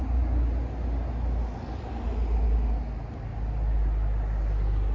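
A car passing close by on the road, tyre and engine noise swelling about two to three seconds in over a heavy low rumble.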